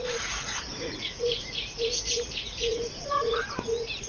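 Birds calling: one repeats a short, low note over and over, about three times a second, while higher chirps and twitters go on above it, with a brief rising call a little after the middle.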